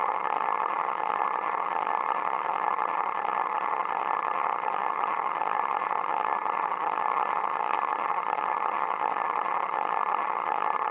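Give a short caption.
O-scale MTH Premier GP40 model locomotive's onboard sound system playing a steady diesel idle through its small speaker, with the loco standing still.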